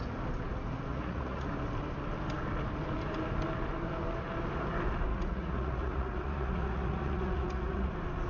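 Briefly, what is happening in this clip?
Riding noise on a fat-tire e-bike: a steady low rumble, with a hum that slowly slides up and down in pitch.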